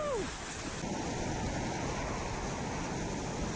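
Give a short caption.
Whitewater rapids rushing and splashing right around a kayak, loud, with wind buffeting the microphone.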